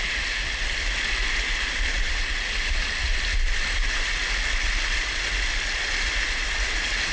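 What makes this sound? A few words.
river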